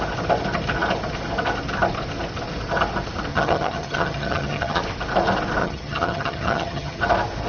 Crescent Hill, Louisville, KY, USA - Zen Rain (2:31am)
Rain falling in an elbow of a downspout with cicadas.
Recorded on a Zoom H4n.